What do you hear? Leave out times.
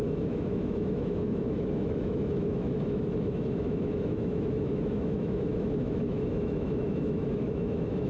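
Cabin noise of a Boeing 737-200 in flight: the steady drone of its Pratt & Whitney JT8D turbofan engines and rushing air, heard inside the cabin. A steady low hum sits in the noise, with a faint high whine above it.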